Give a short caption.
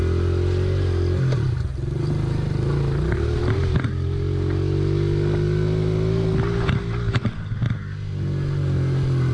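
Honda XR70R mini dirt bike's single-cylinder four-stroke engine running under way, its revs rising and falling with the throttle and dropping off briefly a few times.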